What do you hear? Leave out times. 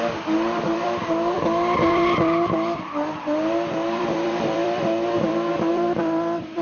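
A modified car's engine revving hard.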